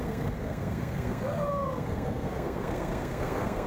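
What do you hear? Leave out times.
Steady rumble of wind buffeting the microphone together with the noise of a moving vehicle on the road.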